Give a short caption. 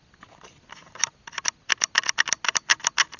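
Close handling noise: a few scattered sharp clicks and crackles.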